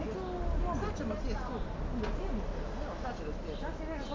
at the moment the most vivid area in small village
Višnjan, Croatia, 12 July 2014